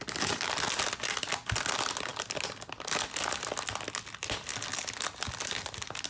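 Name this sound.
packaging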